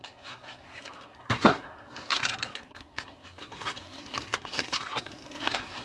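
Plastic mailer pouch crinkling and rustling as it is handled, with a sharp knock a little over a second in.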